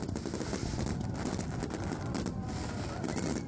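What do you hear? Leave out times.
Fireworks display: aerial shells and comets bursting overhead in a dense, irregular barrage of bangs and crackles that goes on without a break.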